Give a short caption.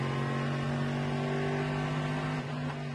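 Chevrolet Corvette C6.R race car's V8 engine running hard under acceleration, heard onboard.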